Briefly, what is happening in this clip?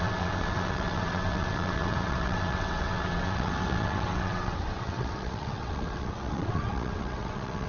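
Chao Phraya express boat's engine running steadily under way, with the rush of its wake water and wind alongside.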